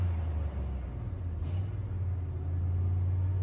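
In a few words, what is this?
truck engine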